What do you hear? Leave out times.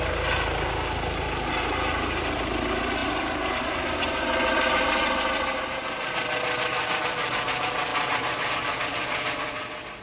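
Air ambulance helicopter flying overhead.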